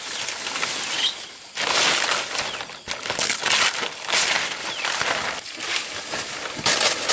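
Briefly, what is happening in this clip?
Large fresh fan palm leaves rustling and crackling as they are bent, folded and gathered by hand, in irregular bursts with short lulls.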